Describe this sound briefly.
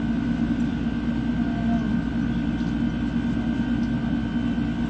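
Steady low machine hum with a faint constant high tone over it, unchanging throughout.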